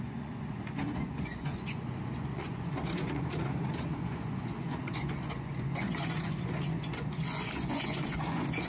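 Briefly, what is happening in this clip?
Hidromek 300 crawler excavator's diesel engine running steadily under working load, with repeated knocks and scrapes as the steel bucket digs into soil and stones.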